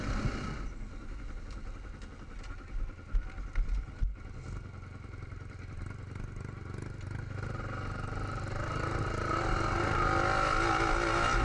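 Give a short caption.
Dirt bike engine running under throttle as it is ridden, revving up and easing off.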